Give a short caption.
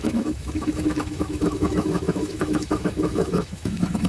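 Scissors snipping through satin fabric, with the fabric rustling and crackling under the blades.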